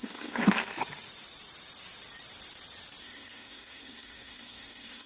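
Insects droning steadily at a high pitch, with one sharp knock and a brief rustle about half a second in; the drone drops in level near the end.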